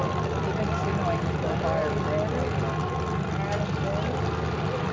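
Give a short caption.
Demolition derby car engines idling with a steady low rumble, under crowd chatter.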